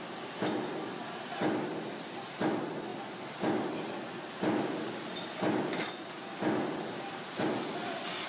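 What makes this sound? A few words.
metalworking machine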